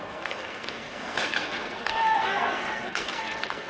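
Ice hockey play heard rinkside: skate blades scraping across the ice with several sharp clacks of sticks and puck, and a player's shout about two seconds in.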